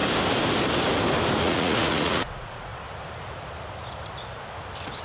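Waterfall rushing loud and steady, dropping suddenly about halfway through to a fainter, distant river rush with small birds chirping high above it.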